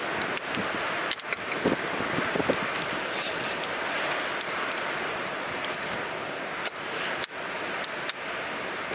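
Storm wind rushing steadily, with a wood campfire crackling and giving sharp pops every second or so.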